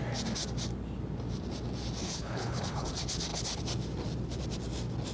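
Paintbrush bristles scrubbing oil paint onto a stretched canvas in quick, short scratchy strokes. The strokes come in bursts near the start, about two seconds in and just after three seconds, over a steady low hum.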